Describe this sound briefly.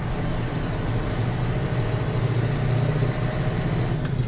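Ford 8000 truck engine running steadily while driving, heard from inside the cab as a low, even drone.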